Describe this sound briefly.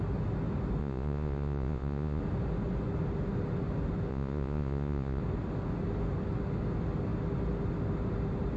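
Steady cabin noise inside an Airbus A319 airliner in flight on descent: the rumble of the jet engines and rushing air, with a steady humming tone running through it.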